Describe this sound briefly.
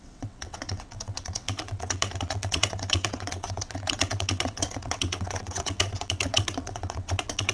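Rapid touch-typing on a Happy Hacking Keyboard Professional 2 with 45 g uniform Topre capacitive switches (rubber dome over a conical spring): a dense, continuous patter of keystrokes.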